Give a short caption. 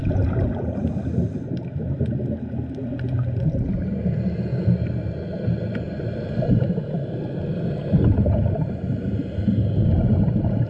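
Muffled underwater sound through a camera housing: a diver's scuba regulator breathing.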